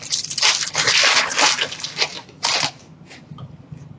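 A 2019-20 Upper Deck O-Pee-Chee Platinum hockey card pack being opened: the foil wrapper torn and crinkled, with the cards handled, in irregular bursts for about three seconds.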